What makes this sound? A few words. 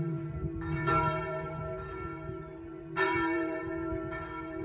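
church bell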